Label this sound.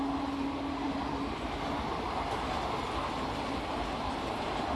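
train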